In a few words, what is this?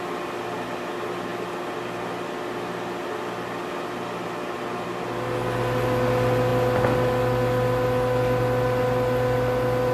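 jointer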